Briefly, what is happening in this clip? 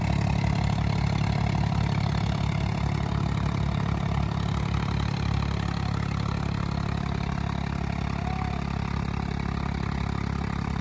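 Tractor diesel engines working hard under heavy load in a tug-of-war pull.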